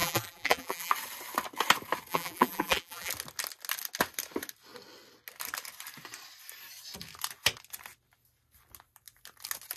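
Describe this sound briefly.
Clear cellophane plastic bags crinkling and being torn open, in three long bouts of crackling.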